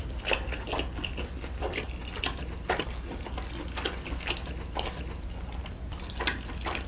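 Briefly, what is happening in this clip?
Close-miked wet chewing and biting on spicy braised beef short ribs (galbi-jjim), with chopsticks clicking against the dishes.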